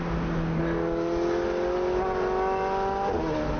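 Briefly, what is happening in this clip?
McLaren 720S twin-turbo V8 with catless free-flow downpipes and a non-valved titanium double X-pipe exhaust, heard from inside the cabin under hard acceleration. The high-pitched note climbs through each gear and drops sharply at each of four upshifts.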